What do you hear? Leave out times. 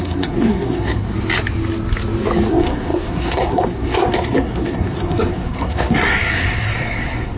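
Handling noise from a wiring harness in plastic split loom being worked through a truck's engine bay.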